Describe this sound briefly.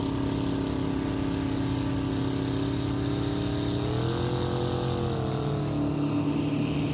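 Motorboat engine running at speed, heard from on board over a steady rushing hiss.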